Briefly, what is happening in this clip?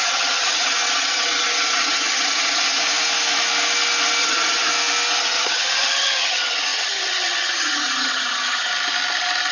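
Electric abrasive chop saw running and cutting through square steel tubing: a steady motor whine under the harsh grinding hiss of the cutoff wheel, its pitch wavering briefly a few times as the load changes.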